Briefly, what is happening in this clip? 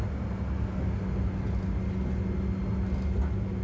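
Electric Forchbahn commuter railcar heard from the driver's cab: a constant rumble of wheels on track, with a traction-motor whine. The whine holds one pitch.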